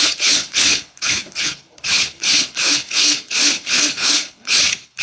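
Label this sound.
power drill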